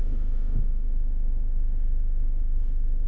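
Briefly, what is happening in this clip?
A vehicle engine idling steadily, a constant low rumble heard from inside the stationary vehicle's cab.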